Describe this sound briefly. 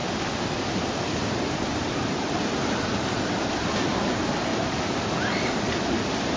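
Steady rushing noise, even and unbroken, with a few faint distant voices or shouts over it.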